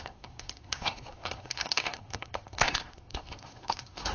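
Clear plastic stamp carrier sheet crinkling as a clear photopolymer wreath stamp is peeled off it and handled. The crackles are irregular, with a louder cluster about three seconds in.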